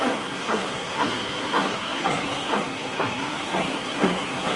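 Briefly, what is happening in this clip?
Caledonian Railway steam locomotive pulling away under heavy load.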